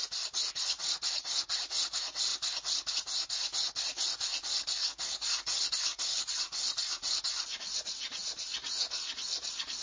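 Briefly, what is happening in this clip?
Small machined metal part rubbed back and forth by hand on 320-grit wet-and-dry abrasive paper wetted with WD-40, flattening its face and taking out machining marks.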